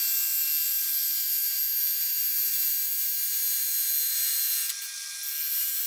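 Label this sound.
wood lathe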